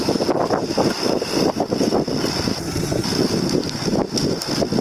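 Wind buffeting the microphone of a camera riding on a moving bicycle: an uneven, fluttering rush, with a steady high-pitched hiss over it.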